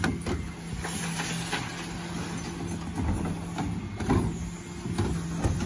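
Dennis Elite 6 refuse lorry running with a steady hum while its Terberg bin lifter raises and tips a wheelie bin of recycling, with several sharp knocks and clatters from the bins and lifter.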